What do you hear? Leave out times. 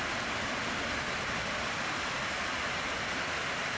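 Water rushing over a small stepped ledge cascade on a creek.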